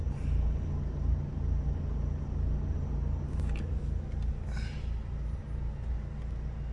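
Steady low rumble of a car's engine and tyres heard from inside the cabin as it drives slowly and pulls up in traffic, with a few faint clicks.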